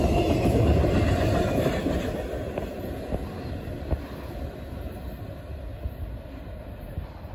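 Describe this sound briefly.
Double-stack container freight cars rolling past on the rails, their wheels clattering over the track.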